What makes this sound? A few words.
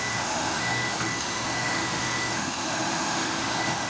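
vacuum cleaner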